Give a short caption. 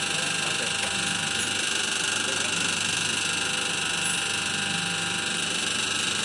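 Tapioca flour dough mixer running steadily, its paddle shaft churning thick dough in a stainless steel trough. A constant machine hum with a steady high-pitched whine.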